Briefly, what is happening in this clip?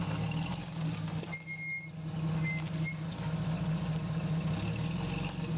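Lifted Jeep Cherokee XJ's engine running at low speed as the SUV crawls over rocks.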